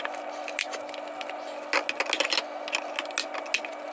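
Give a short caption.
Food storage containers and their snap-lock plastic lids being handled and stacked on a countertop: repeated clinks, clacks and knocks.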